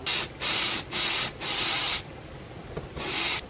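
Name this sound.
spray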